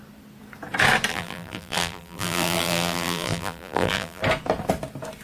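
Paper trimmer cutting cardstock: a sharp click about one and a half seconds in, then the blade sliding along its track with a steady hiss for about a second, followed by lighter clicks and knocks of the trimmer and paper.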